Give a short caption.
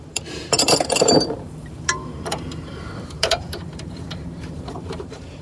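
Irregular metallic clicks and clinks of hand tools on the rusty front suspension parts being taken apart.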